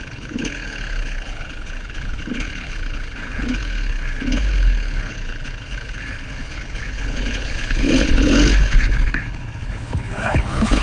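GasGas enduro motorcycle's engine running and revving as the bike rides down into a shallow stream and through it, with a louder burst of engine and water noise about eight seconds in.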